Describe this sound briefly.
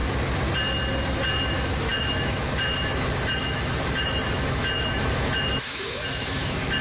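GE P42DC diesel-electric locomotive running at the platform.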